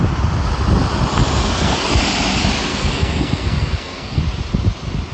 Sound effects > Vehicles
Car going 11
car, drive, engine, outdoor, road, tampere